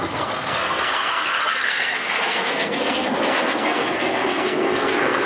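Jet noise of a low-passing Northrop F-5E fighter, its twin General Electric J85 turbojets: a loud continuous rush with slowly sweeping tones in it, growing slightly louder.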